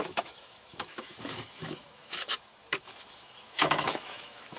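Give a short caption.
Scattered knocks, clicks and rustling of a person climbing up into a big truck's cab and moving about to reach the clutch pedal.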